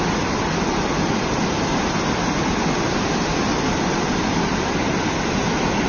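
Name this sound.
rushing water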